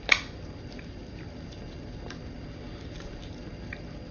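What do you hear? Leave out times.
Close-up eating of boiled shellfish: small wet squishing and clicking as shells are handled and picked apart.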